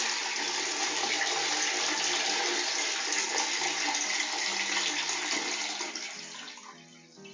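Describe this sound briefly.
Toilet flushing.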